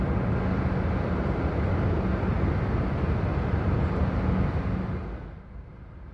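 Steady outdoor vehicle rumble with a low hum. About five and a half seconds in it fades down to a much quieter background.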